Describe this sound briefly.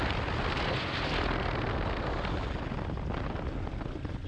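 Motorcycle engine running at speed on a dirt road.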